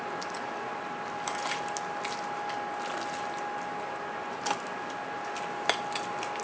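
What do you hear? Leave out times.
Knife working through a raw chicken leg on a cutting board: soft wet squishing of the meat and scattered light clicks of the blade and hands.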